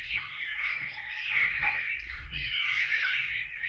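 Several birds chirping and calling together, a dense, continuous chorus of short high calls.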